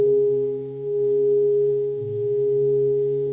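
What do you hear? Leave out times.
Singing bowl sounding one steady ringing tone held without decay, with a slow, even wobble in loudness, over quieter lower humming tones.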